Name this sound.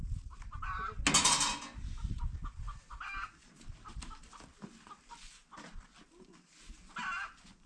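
chicken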